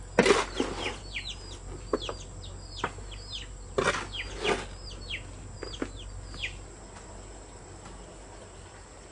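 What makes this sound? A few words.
knocks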